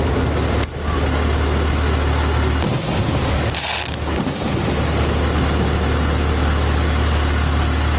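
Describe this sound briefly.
Aerial fireworks display.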